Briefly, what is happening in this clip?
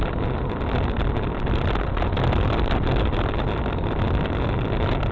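Steady, loud drone of a car's engine and road noise inside the cabin, picked up by a dashcam's built-in microphone while driving.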